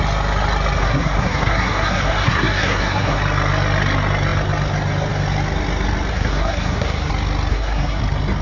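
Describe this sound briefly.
An engine idling: a steady, loud low drone with an even hum.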